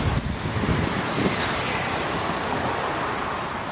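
SMRT Kawasaki C151B electric metro train running on an elevated viaduct, heard as a steady rushing noise mixed with road traffic and wind buffeting the microphone.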